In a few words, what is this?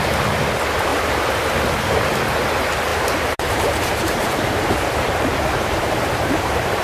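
river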